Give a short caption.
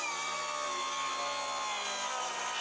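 Milwaukee M18 FUEL 6-1/2-inch brushless cordless circular saw, on a 5 Ah battery, making two bevel cuts through a board. The motor whine sags in pitch under load and rises as the blade clears the wood.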